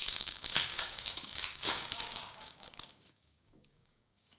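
Foil wrapper of a 2022 Upper Deck Goodwin Champions trading card pack being torn open and crinkled by hand for about three seconds, then only a few faint ticks.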